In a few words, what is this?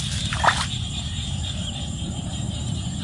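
metal pipe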